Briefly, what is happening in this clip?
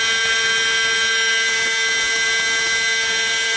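HVLP paint spray gun hissing in several short trigger pulls.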